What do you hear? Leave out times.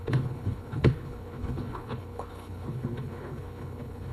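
Scattered light clicks and taps of a plastic CD case and its paper booklet being handled as a stuck booklet is worked free.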